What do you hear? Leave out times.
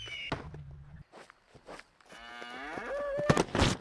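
A run of short animal calls, among them a cow's moo, mixed with thuds and knocks of blows against a standing tackle bag.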